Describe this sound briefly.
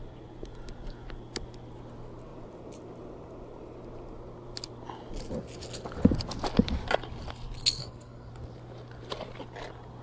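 Fishing tackle being handled: scattered small clicks and rattles of metal pliers working a lure and of lures and hooks inside a plastic tackle box.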